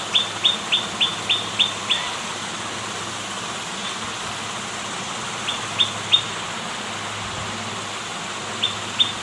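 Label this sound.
bird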